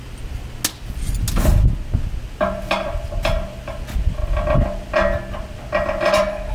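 Irregular metal clinks and taps on the steel mould and frame of a concrete block moulding machine as the mould is fitted and bolted in place. From about two and a half seconds in, the struck steel rings on between the taps.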